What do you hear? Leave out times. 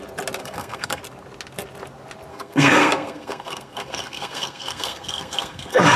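Hands working a rusted exhaust hanger off a 2001 Chevy Astro van: rubbing and scraping.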